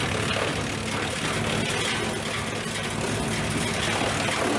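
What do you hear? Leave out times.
Wood Max WM8H PTO-driven wood chipper, run off an International Harvester diesel tractor, chipping branches: a steady tractor engine note under the chipper's grinding, with scattered sharp cracks as limbs go through.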